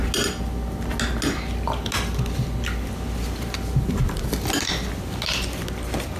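Scattered sharp clicks and light taps, about seven over several seconds, from a spoon in a ceramic cereal bowl and a deck of trading cards being handled on a wooden table.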